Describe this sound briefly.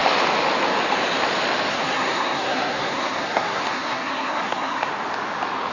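A large lorry passes close by on the road.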